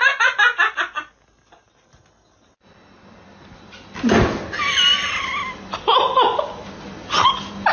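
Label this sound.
laughter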